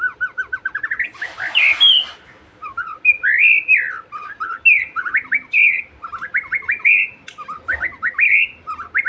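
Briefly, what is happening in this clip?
Young wild white-rumped shama (murai batu) giving its taunting 'ejekan' call, used to provoke a rival bird.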